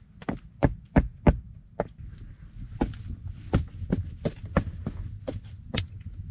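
Boot footsteps knocking on a floor of sawn wooden log rounds, a string of irregular hollow thuds, loudest about half a second in, over a steady low rumble.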